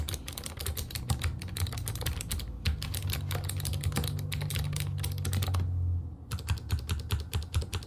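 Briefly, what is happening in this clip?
Fast typing on a Vissles LP85 low-profile mechanical keyboard with clicky optical switches.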